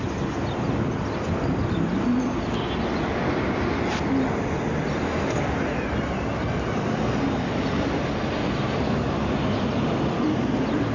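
Steady traffic noise from a busy city road, with cars and buses passing.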